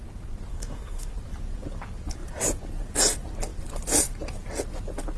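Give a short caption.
Close-miked eating: wet chewing and mouth clicks as a chunk of pork belly and spicy buckwheat knife-cut noodles are chewed, with a few louder slurps of noodles.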